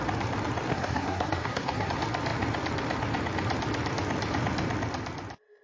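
Small DC motor running a homemade crank-and-syringe linkage, a steady whirring with a fast, even clatter from the moving parts. It cuts off suddenly near the end.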